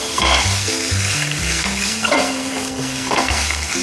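Fried rice with shrimp sizzling in a hot nonstick frying pan as a spatula stirs and turns it, with a few sharper scrapes of the spatula across the pan.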